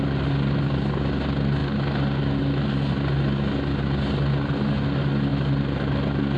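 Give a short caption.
Helicopter turbine engine and main rotor running on the ground.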